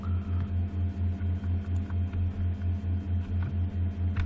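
Steady low electrical hum from the recording setup, pulsing evenly several times a second, with a few faint computer-keyboard keystrokes near the end.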